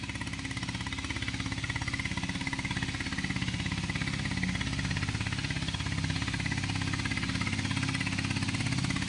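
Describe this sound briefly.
Scattered light knocks and clicks of a wooden boat as it is held against an overhanging branch.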